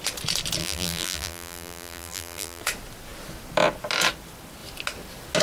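Plastic liner pens and their caps being handled on a desk: a scatter of light clicks and taps, with two louder short scuffs about three and a half seconds in and another just before the end.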